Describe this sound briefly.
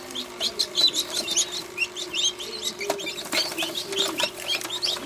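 Newly hatched lavender guinea keets peeping continually, many short high calls overlapping, over a steady hum.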